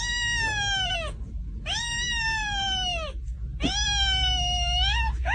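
Tabby kitten giving three long, drawn-out meows, each rising and then falling in pitch, with a short fourth call near the end.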